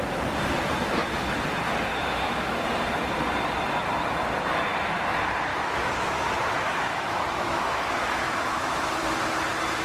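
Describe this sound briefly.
Airbus A380's four jet engines running with a steady rush of noise and a faint, even whine as the airliner rolls along a wet runway, throwing up spray from its wheels.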